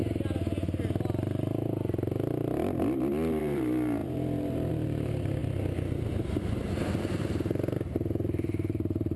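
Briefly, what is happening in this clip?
Quad (ATV) engine running steadily under way on a dirt track.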